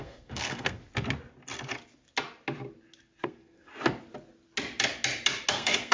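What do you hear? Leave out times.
Hand ratchet and wrench working a snowmobile ski's pivot bolt loose: bursts of rapid clicking and metal tool clinks, broken by short pauses.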